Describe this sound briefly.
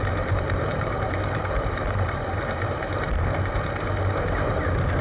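Wind buffeting a bicycle-mounted camera's microphone at riding speed, a loud low rumble mixed with tyre and road noise.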